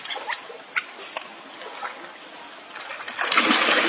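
Water splashing as long-tailed macaques bathe in a shallow pool: a few small splashes and drips, then a larger splash lasting about half a second near the end as one ducks under.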